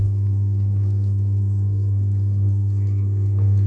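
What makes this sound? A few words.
electrical hum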